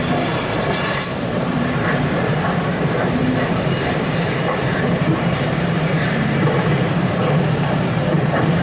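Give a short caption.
N gauge model trains running on an exhibition layout.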